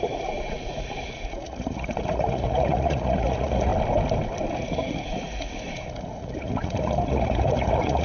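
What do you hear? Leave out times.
Scuba diver's regulator breathing and exhaled bubbles, heard underwater through a GoPro housing as a muffled bubbling rush.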